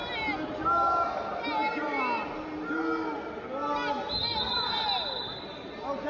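Several voices shouting and calling out over one another in a large gym, with a steady high-pitched tone sounding for about a second and a half near the end.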